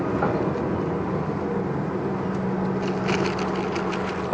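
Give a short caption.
Volvo Olympian double-decker bus heard from a seat inside: its diesel engine and driveline run at road speed with a steady drone, a thin whine and tyre noise.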